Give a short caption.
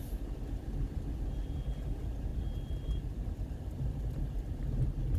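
A car driving slowly on a rough dirt road, heard from inside the cabin: a steady low rumble of engine and tyres on sand and ruts.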